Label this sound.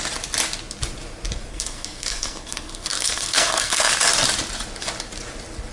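card pack wrapper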